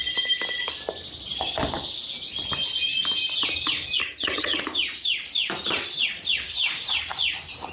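Canaries singing: held whistled notes, then a fast trill of repeated down-slurred notes, about four a second, through the middle, with a few light knocks mixed in.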